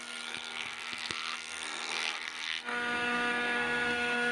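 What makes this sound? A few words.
woodworking machine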